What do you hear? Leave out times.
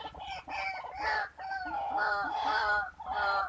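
White-breasted waterhen calling.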